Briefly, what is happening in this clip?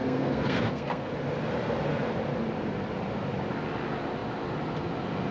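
Nissan Xterra's V6 engine running under load as it crawls over boulders.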